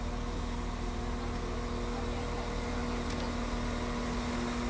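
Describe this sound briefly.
Steady hum of a diesel train's engine idling at a station platform, several steady tones over a low rumble, with the general bustle of passengers getting off.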